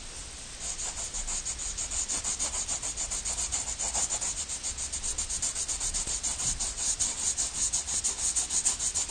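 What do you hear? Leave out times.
Coloured pencil shading on paper.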